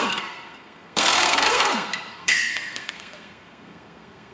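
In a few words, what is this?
impact wrench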